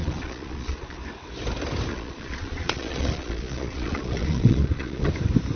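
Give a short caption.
Wind rumbling on the microphone, with a few faint clicks or knocks.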